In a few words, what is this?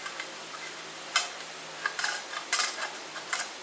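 aluminium rails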